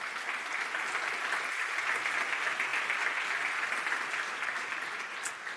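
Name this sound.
applause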